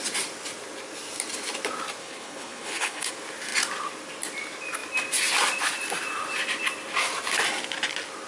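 Pages of a glossy paper instruction booklet being turned and handled: quiet, scattered paper swishes and crackles.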